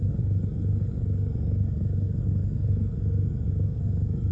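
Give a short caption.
A car's engine idling, heard from inside the parked car's cabin as a steady low hum.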